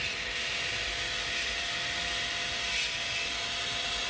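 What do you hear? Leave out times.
Radio-controlled model John Deere forage harvester running, its small motor giving a steady whine while it chops grass and blows it into a trailer, with a few light clicks along the way.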